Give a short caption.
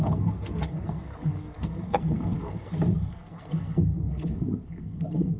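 Water lapping and slapping against a Sunfish sailboat's hull as it sails through light chop, an uneven low wash, with a few sharp clicks scattered through it.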